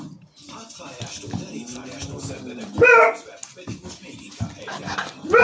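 A small black-and-tan puppy barking twice: two short barks about two and a half seconds apart.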